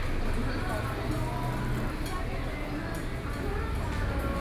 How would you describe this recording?
In the restaurant, Traffic Sound